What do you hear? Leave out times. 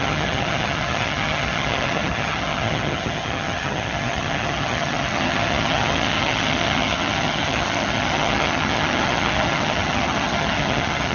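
CSB tunnel car wash drying blowers running, a loud steady roar of rushing air as the car passes under the overhead and side air nozzles.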